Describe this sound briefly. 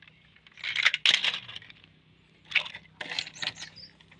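Plastic toy vehicles clattering as they are picked up off wooden planks and dropped into a plastic basket full of other plastic toys.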